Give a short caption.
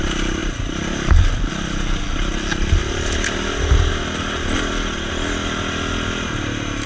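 Dirt bike engine running steadily while riding a rough, rocky trail, with knocks and rattles from the bike jolting over stones.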